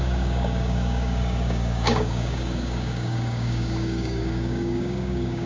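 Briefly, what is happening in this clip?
Volvo EC18D mini excavator's diesel engine running steadily while the machine is worked, with a note that comes and goes as the hydraulics take load.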